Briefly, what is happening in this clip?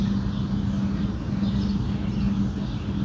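Birds chirping in many quick, short, high calls, over a steady low hum and rumble.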